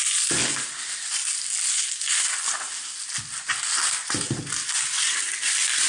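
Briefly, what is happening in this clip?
Bubble wrap and plastic packaging crinkling and crackling in irregular bursts as it is pulled apart and unwrapped by hand.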